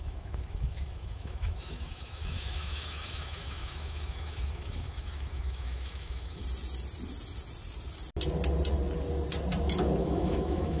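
Marinated chicken legs sizzling on a charcoal grill grate over very hot coals. After a cut about seven and a half seconds in, the burning charcoal crackles and pops, with one louder pop near the end.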